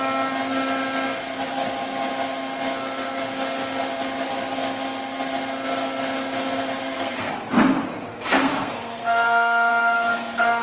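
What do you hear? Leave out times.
Brother TC-S2Dn-O machining center's spindle and carbide endmill milling 6061 aluminum under flood coolant: a steady high-speed spindle whine with cutting tones that come and go as the tool moves in and out of the cut.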